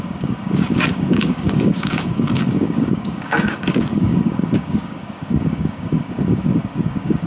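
Thin clear plastic food tray crackling and clicking as a mooncake is lifted out of it: a run of sharp crinkles between about a half and four and a half seconds in, over a steady low hum.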